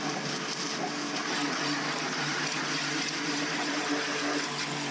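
High-pressure water jet from a hand-held pressure washer gun with a 0-degree nozzle, spraying a steady hiss against a vehicle's wheel and side panels, with the Ryobi 2500 electric pressure washer's induction-motor pump running underneath as a steady hum.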